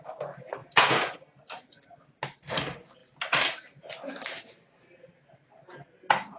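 Hands handling a hockey card box's packaging on a glass counter: the case lid is lifted off and set down and the inner box is taken out, giving a series of short clacks, scrapes and rustles.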